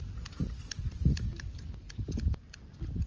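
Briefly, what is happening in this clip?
Straight razor scraping through facial stubble in short strokes.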